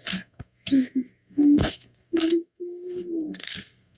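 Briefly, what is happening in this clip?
Pokémon trading cards handled and flipped on a table: several short sharp flicks and slides of card stock.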